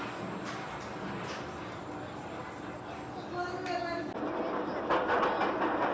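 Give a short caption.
B&M floorless roller coaster train running through its station amid voices.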